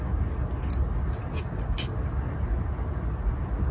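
A handful of small, sharp clicks from pins and a plastic pincushion being handled while fabric is pinned, bunched in the first half, the loudest about two seconds in, over a low steady room hum.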